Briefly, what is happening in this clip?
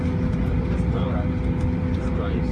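Steady cabin noise inside a Boeing 737-900 being pushed back from the gate.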